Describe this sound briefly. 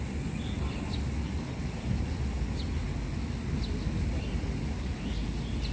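Outdoor ambience: a steady low rumble with short, scattered bird chirps.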